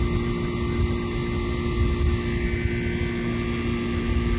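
A steady, even hum of a few fixed tones over a constant hiss.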